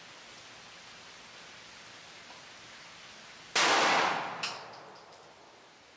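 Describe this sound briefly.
A Glock 19 firing one Underwood 9mm +P+ 115-grain round into a ballistic test block.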